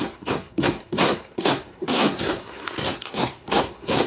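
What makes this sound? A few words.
cabbage shredder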